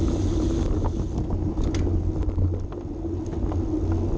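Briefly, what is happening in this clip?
Wind buffeting the microphone of a bike-mounted camera, with steady tyre rumble from a road bike riding at race speed.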